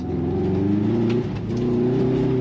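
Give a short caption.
Rally car engine heard from inside the cabin, driven hard through the gears on a gravel track: the engine note climbs steadily in each gear and drops sharply at each shift, several times over. Gravel and bumps knock and rattle under the car throughout.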